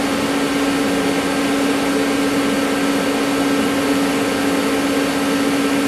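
TIG welding arc on an exhaust downpipe: a steady electric buzz with one constant pitch over an even hiss, unbroken.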